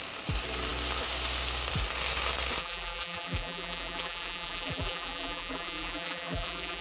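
Sliced vegetables pan-frying in coconut oil: a steady sizzle.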